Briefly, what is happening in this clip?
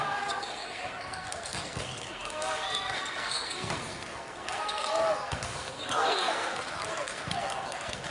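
Indoor volleyball rally in a large hall: players and spectators shouting and calling out indistinctly.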